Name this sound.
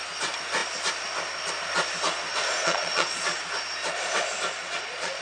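steam locomotive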